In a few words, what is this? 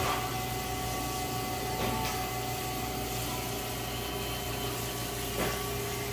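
machine hum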